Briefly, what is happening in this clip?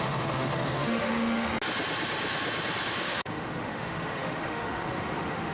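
Steady, loud cabin noise of a Mi-8 helicopter in flight: its twin turboshaft engines, rotor and gearbox, with a steady high whine on top.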